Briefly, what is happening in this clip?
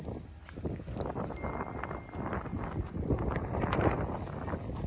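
Chevrolet S10 pickup being test-driven: an uneven engine rumble with crackles while it moves at low speed.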